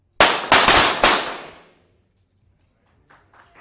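A ragged volley of .22 sport-pistol shots from several shooters firing almost together: about five sharp cracks within a second, each ringing off the indoor range and dying away over the next second.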